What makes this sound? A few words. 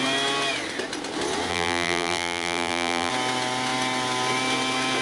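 petrol engine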